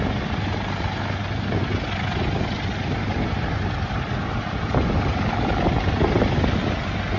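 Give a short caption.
Military helicopter hovering overhead, its rotor beating steadily, with some wind on the microphone.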